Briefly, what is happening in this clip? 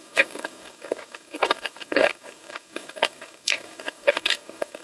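Close-up mouth sounds of a person chewing and biting chicken and Maggi noodles: many irregular wet clicks and crunches, with a faint steady hum underneath.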